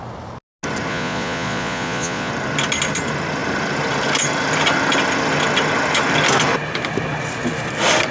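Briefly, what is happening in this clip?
Metal clinking and clicking of solar-panel mounting clamps and tools being fitted to the roof rails.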